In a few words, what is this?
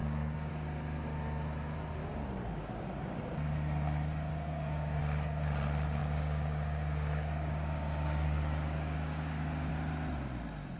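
diesel engine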